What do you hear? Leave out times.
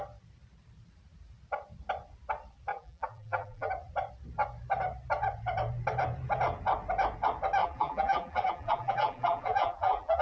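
A female chukar partridge calling: a run of short, clucking chuck notes. A few notes open it.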